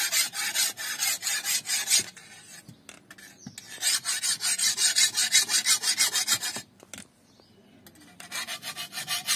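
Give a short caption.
Hand file scraping rapidly back and forth along the edge of a steel great sword blade, sharpening it, in quick strokes that stop briefly a few times.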